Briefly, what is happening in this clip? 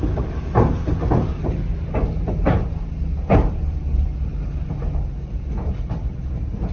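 Car tyres rolling over the wooden plank deck of a covered bridge, heard from inside the car: a steady low rumble with irregular knocks and clacks as the wheels cross the boards.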